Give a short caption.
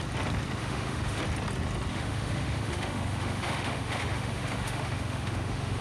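Motorcycle engine running steadily at riding speed on a bumpy dirt track, with scattered knocks and rattles from the bumps.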